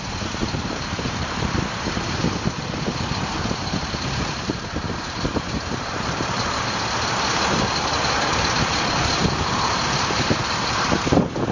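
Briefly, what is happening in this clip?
Freightliner FL60 bucket truck's diesel engine running to drive the hydraulics while the Altec over-center aerial boom is raised and swung.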